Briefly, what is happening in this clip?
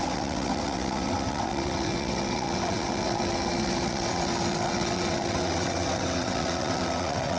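Doosan DX420 excavator's diesel engine running steadily as the tunnelling boom is worked.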